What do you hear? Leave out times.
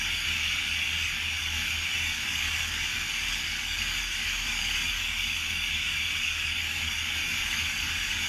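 Cessna 152's four-cylinder Lycoming engine and propeller droning steadily in flight, under a heavy rush of wind over the wing-mounted camera.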